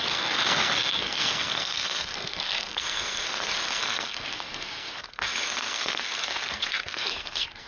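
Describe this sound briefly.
Crinkling and rustling of a plastic ground sheet and sleeping pads being handled and spread out. Bursts of airy whooshing come as a pump sack is pressed down to inflate a Therm-a-rest NeoAir XTherm air pad.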